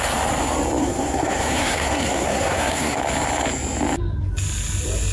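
Battery-powered handheld milk frother running with its whisk in a glass jug of milk, a steady noisy whir as it churns the milk into foam. The sound breaks off abruptly about four seconds in and is quieter after that.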